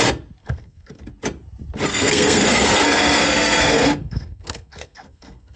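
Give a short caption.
Cordless drill driving a 5.5-inch hole saw through the fibreglass cockpit coaming, cutting steadily.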